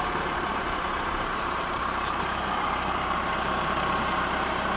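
LS MT5-73 tractor's diesel engine idling steadily just after start-up following an oil change, running so the new oil filter fills with oil.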